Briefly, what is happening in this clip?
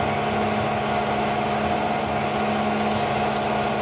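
Tormach PCNC CNC mill spindle driving an end mill through a metal part under flood coolant: a steady machining drone with a constant whine from the spindle and cut, and the hiss of coolant spray.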